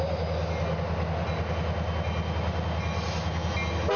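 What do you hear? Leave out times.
Four CN diesel freight locomotives (SD75I, Dash 9-44CW, SD50F, SD75I) passing close by, their engines rumbling steadily under the rolling noise of wheels on rail.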